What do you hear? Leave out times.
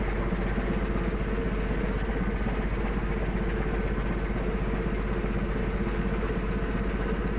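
Steady drone of engines and deck machinery on a longline fishing boat, with a low hum throughout.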